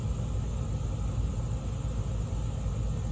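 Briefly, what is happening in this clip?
Steady low background hum and rumble, like a running machine.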